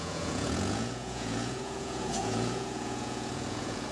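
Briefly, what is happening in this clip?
Diesel farm tractor engines idling.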